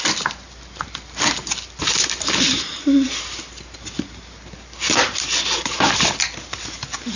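Packing tape on a cardboard shipping box being cut and torn open: a string of short scratchy scrapes and rips, some louder than others.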